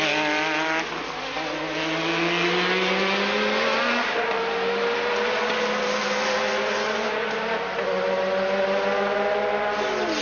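Williams-Honda Formula One car's 1.5-litre turbocharged Honda V6 pulling gently through the gears. The pitch climbs slowly, with upshifts about one and four seconds in, then falls near the end as the driver lifts off. He is short-shifting at low revs to save fuel.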